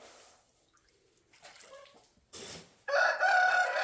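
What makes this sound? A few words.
rooster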